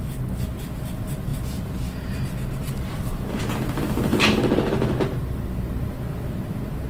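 Pencil scratching on drawing paper in faint, quick shading strokes, mostly in the first half. A single spoken word comes about halfway through.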